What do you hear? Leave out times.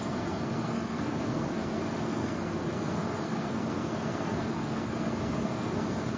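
Steady in-flight cabin noise of a Boeing 747 heard from inside the passenger cabin: the even rush of engines and airflow, with a steady low hum underneath.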